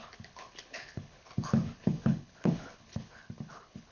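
A person making short, strained choking grunts and gasps in a quick series, about two a second, starting about a second in, while acting out a hanging.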